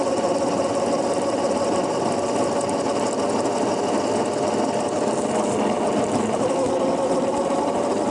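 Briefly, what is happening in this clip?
Electric motor of a Razor go-kart whining while driving.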